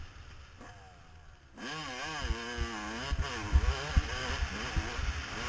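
Motocross dirt bike engine running as the bike is ridden, quieter at first, then louder from about two seconds in, its pitch rising and falling repeatedly with the throttle. Low thumps sound underneath.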